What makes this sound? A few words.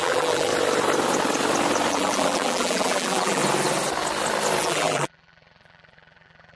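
helicopter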